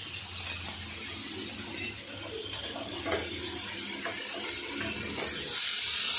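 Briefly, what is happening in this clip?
Sprouted moth beans and onion sizzling in a nonstick frying pan while a spatula stirs and scrapes them, with scattered clicks of the spatula against the pan.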